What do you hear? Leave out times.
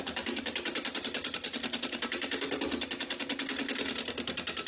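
Gouge cutting into a spinning birch log on a wood lathe, a steady rapid chatter as the tool roughs the log down.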